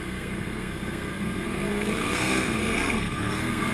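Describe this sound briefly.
Motorcycle engine running on the road with wind rush on the microphone, its pitch rising and falling as the bike speeds up and eases off.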